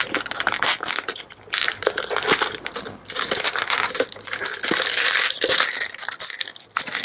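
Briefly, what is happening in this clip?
Clear plastic film crinkling and tearing as it is peeled off a small plastic toy gumball dispenser.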